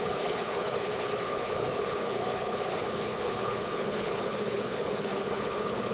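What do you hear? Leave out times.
EMD GP38 diesel-electric locomotives, with two-stroke V16 engines, working hard at a slow crawl as they pull a freight train up a steep grade. The engine sound stays steady and even, with no change in pitch.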